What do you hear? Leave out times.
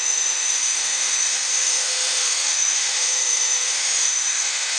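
Handheld electric die grinder with a rotary carving burr running at a steady high whine as it grinds into wood.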